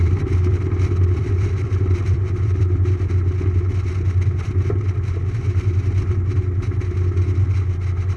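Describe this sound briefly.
Griffon Lionheart's Pratt & Whitney R-985 radial engine running steadily at low taxi power, a deep even hum with a rush of air over it.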